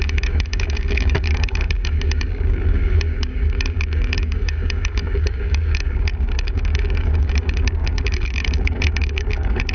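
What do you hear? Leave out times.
Steady low rumble of wind and riding noise on a camera carried on a single-speed cyclocross bike, with many small rattles and knocks from the bike going over rough ground.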